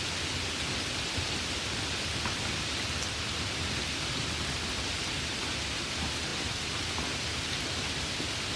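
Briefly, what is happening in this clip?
Light rain falling steadily: an even hiss, with an occasional faint tick of a single drop.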